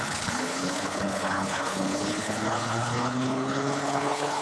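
Several demolition derby cars' engines running and revving together, their pitch slowly rising and falling as the drivers push and ram each other.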